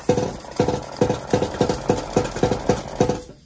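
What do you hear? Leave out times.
Belt-driven Märklin Metallbaukasten toy hammer worked by a vintage Märklin 4135 toy steam engine, striking over and over with short ringing metallic clanks.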